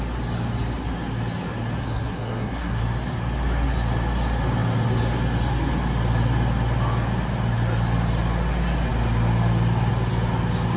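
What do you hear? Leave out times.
CrossCountry Class 220 Voyager diesel multiple unit moving along the platform on its underfloor diesel engines: a steady low engine drone over rumble, growing gradually louder.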